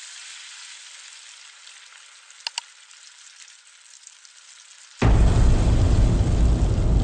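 Pomfret fish frying in hot oil: a faint sizzle with two sharp clicks about two and a half seconds in. About five seconds in, it turns much louder and fuller and then cuts off abruptly near the end.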